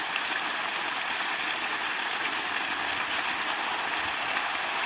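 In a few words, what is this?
running water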